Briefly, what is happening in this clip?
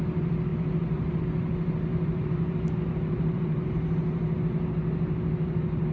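Cabin noise of an Airbus A318-111 taxiing on its CFM56 engines at idle: a steady hum with a strong low drone and a fainter, higher tone held over it.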